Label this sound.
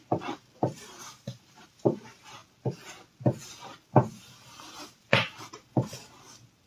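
griddle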